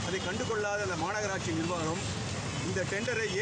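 A man speaking to reporters into press microphones, over steady low background noise from the surrounding crowd.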